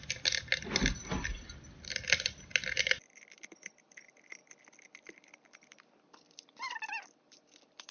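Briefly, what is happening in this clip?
Small packets of dry Orbeez beads being torn open and emptied into a glass vase.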